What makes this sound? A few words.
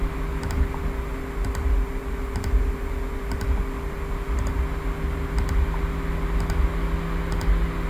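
computer mouse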